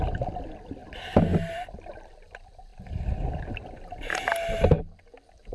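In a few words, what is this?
snorkel breathing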